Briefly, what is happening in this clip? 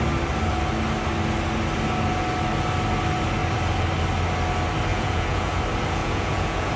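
Concrete boom pump truck's engine and hydraulics running steadily: a continuous low rumble with several steady humming tones over it.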